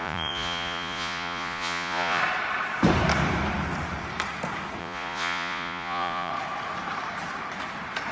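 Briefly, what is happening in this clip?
Indoor ice-hockey practice: skates scraping the ice and pucks clacking off sticks in a string of sharp knocks.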